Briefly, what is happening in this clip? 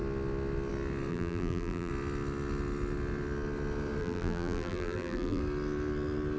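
Honda CG 160 Fan's single-cylinder engine running hard at highway speed, with wind buffeting the microphone.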